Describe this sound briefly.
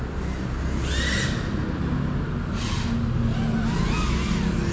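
GEPRC CineLog35 FPV cinewhoop drone in flight, its motors and propellers whining and surging in pitch several times as the throttle is worked and it swoops past, over a steady low rumble.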